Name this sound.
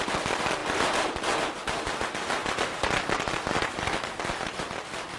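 firecracker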